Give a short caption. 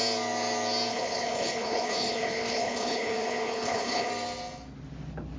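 Master Mechanic 6-inch bench grinder's wire wheel scouring rust off a steel shovel blade: a steady high hiss over the motor's hum.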